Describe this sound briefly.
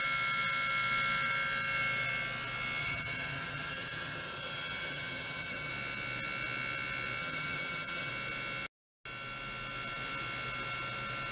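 Steady electric buzz with several high whining tones, from ultrasonic probes driven by function generators in a small water container.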